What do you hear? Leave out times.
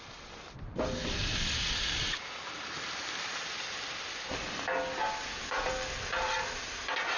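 Master Chef propane flat-top griddle: a few sharp clicks of the igniter.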